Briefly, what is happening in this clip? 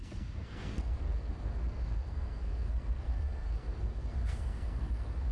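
Wind buffeting the camera microphone.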